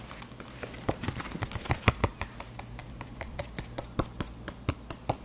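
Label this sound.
card tapping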